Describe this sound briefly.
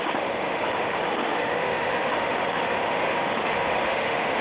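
Honda Gold Wing GL1800 motorcycle engine running at road speed with wind noise, heard from the rider's seat.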